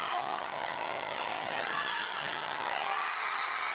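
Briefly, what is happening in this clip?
Crowd in a gymnasium cheering and shouting, many voices overlapping, echoing in the hall.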